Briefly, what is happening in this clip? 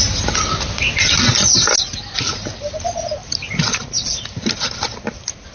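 Birds chirping with short repeated calls, over soft rustling and light thuds as cut pieces of aloe vera are dropped into loose potting soil.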